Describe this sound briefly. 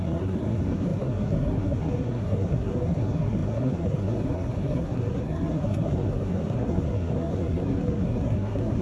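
Steady cabin noise inside an Airbus A320 descending on approach to land: a constant low rumble of engines and airflow with a faint steady hum.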